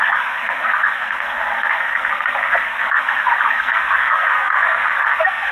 Utena, Lithuania, evening underwater
quiet autumn evening. hydrophone
Utenos apskritis, Lietuva, 24 September 2019